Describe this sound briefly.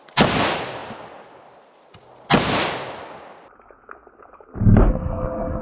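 Taurus 605 revolver firing standard-pressure .38 Special rounds.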